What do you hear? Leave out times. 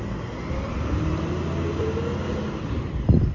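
Mack LR garbage truck driving off, its engine running with a rising pitch as it accelerates.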